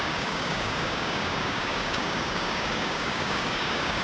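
Steady rushing hiss of Grand Falls, a muddy waterfall on the Little Colorado River, heard from the rim.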